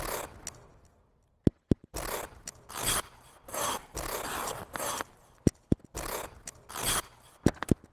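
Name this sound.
ice skates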